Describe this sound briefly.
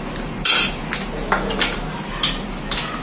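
Forks clinking and scraping against plates during a meal: scattered light clicks.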